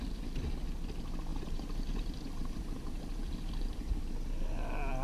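Water noise around a small fishing boat over a steady low hum. A brief wavering voice-like sound comes near the end.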